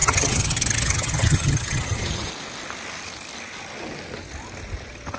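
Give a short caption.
Mountain bike rolling close past on a gravel trail: tyre noise on the gravel with a rapid ticking, fading as it moves off.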